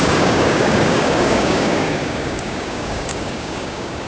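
Surf breaking and washing up a sandy beach: a steady rushing wash, louder for the first couple of seconds and then easing off.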